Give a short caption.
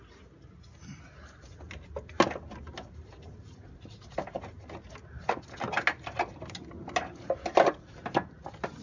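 Irregular clicks, knocks and rattles of hands and tools working among the metal lines, plastic parts and wiring around a car's clutch master cylinder, coming in clusters with short pauses between.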